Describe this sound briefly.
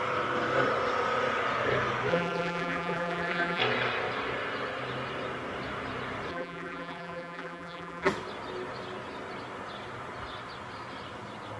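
Outdoor ambience.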